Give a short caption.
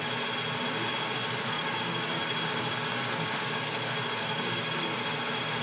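Metal lathe running steadily with the workpiece spinning, giving a constant machine noise with a steady high whine.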